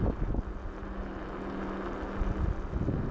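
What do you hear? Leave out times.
Wind buffeting a microphone.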